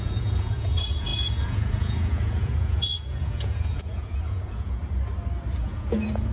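Steady low rumble of street traffic, with a few light knocks and clicks over it.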